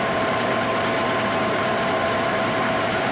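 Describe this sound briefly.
Metal lathe running steadily under power feed while a pinch-type knurling tool's rollers press a diamond knurl into a spinning free-machining steel rod lubricated with cutting oil.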